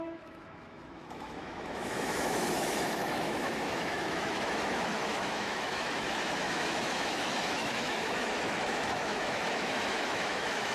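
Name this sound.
freight train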